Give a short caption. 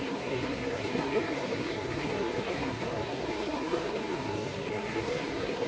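Steady rushing, rumbling noise of double-boiler soap pots cooking over gas burners, with a few brief louder blips.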